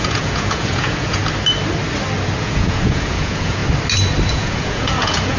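Hand tools working on bolts under a car: scattered light metallic clicks and ticks, then one loud sharp metal clink about three and a half seconds in.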